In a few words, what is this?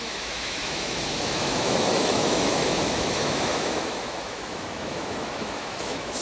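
waves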